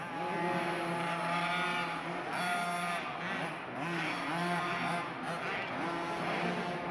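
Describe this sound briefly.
Small 50cc youth motocross bike engines racing on a dirt track.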